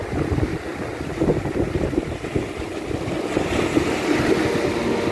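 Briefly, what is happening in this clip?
Wind buffeting the microphone in irregular gusts, over the wash of sea surf.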